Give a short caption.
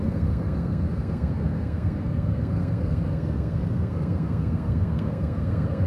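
Cabin noise inside an Airbus A380 during its descent: a steady rumble of engines and airflow with a faint steady whine.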